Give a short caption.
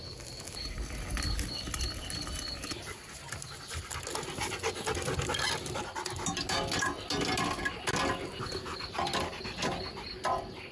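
Crickets chirping in an even pulse.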